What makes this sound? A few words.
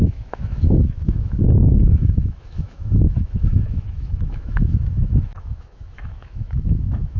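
footsteps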